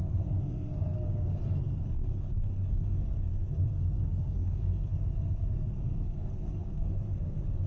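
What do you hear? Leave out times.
A motor vehicle's engine running steadily at low speed, with a heavy low rumble and a faint engine note that rises and falls slightly.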